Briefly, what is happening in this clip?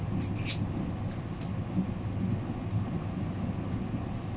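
A raw peanut shell being cracked and pulled apart by hand: a few faint scattered snaps and crackles over a low steady hum.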